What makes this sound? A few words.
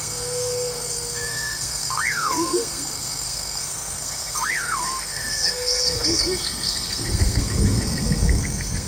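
birdsong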